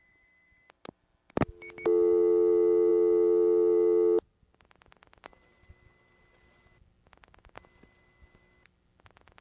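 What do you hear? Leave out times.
Telephone line sounds of a call being switched through to a sub-exchange, recorded in 1970.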